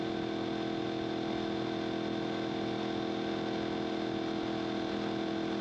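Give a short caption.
A 2015 Yamaha R1M's crossplane inline-four running through an Akrapovic exhaust at steady revs.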